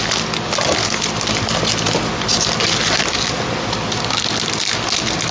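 Foil wrapper of a Panini Prizm basketball card pack crinkling and tearing as the pack is opened, in irregular crackles.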